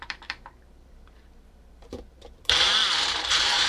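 A few clicks and clatters as the Magic Bullet blender cup is handled, then, about two and a half seconds in, the blender's motor starts and runs loudly, its pitch wavering as it chops a load of raw cauliflower pieces.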